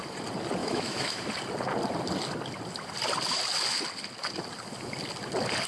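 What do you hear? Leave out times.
Wind buffeting the microphone over choppy sea, with water splashing and slapping against a moving kayak's hull.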